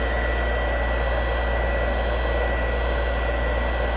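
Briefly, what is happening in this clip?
Handheld hair dryer blowing hot air in a steady rush with a thin high whine, warming vinyl wrap so it will stretch over the fender.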